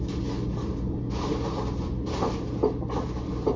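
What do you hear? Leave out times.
A big pot of water with corn on the cob at a rolling boil, giving a steady low rumbling bubble.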